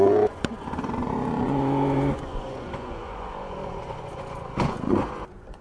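Supermoto motorcycle engine revved hard at the start, then running on with its pitch sinking slowly and growing quieter.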